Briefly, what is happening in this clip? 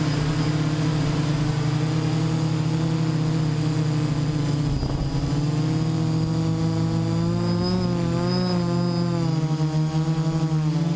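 DJI Naza-M Y6 multirotor's six brushless motors and 10-inch props buzzing steadily in flight, the pitch wavering up and down as the motors adjust, with a steady high whine alongside. The pilot suspects its Turnigy 3S 5Ah LiPo battery is drained.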